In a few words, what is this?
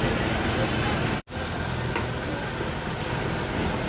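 serving spoon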